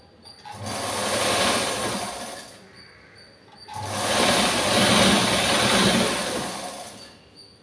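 Black domestic sewing machine stitching a seam in two runs of about two and three seconds, with a short pause between them while the cloth is repositioned.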